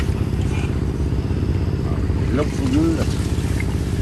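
A small engine running steadily at one even speed, a low drone. A voice says a short word about two and a half seconds in.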